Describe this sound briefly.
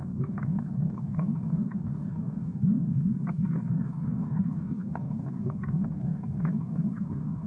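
Aquarium water ambience: a steady low rumble with scattered faint clicks.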